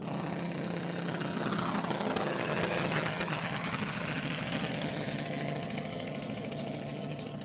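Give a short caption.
Torton truck's diesel engine brake rattling loudly as the truck approaches and passes close by.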